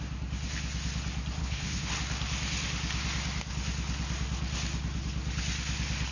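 Tall grass rustling and brushing as someone pushes through it, over a steady low drone with a fast, even pulse from an unseen running motor.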